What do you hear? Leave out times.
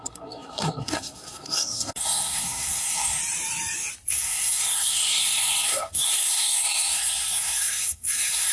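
A sanding block is rubbed by hand over a metal refrigerator panel in a few faint scrapes.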